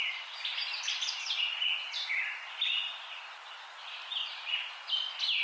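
Birds chirping and singing: a steady run of short, quick notes, many of them dropping in pitch, over a faint hiss.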